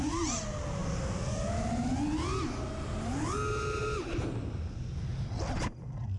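5-inch FPV racing quadcopter's brushless motors and three-blade propellers whining, the pitch rising and falling with each throttle punch and held high for about a second in the middle. Near the end the sound briefly drops away, then starts climbing again.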